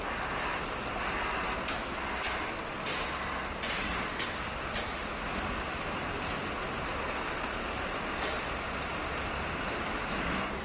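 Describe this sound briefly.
Diesel engines of wheel loaders running steadily as they lift and set large precast concrete blocks.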